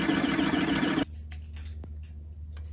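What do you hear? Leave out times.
Gold shaker table running.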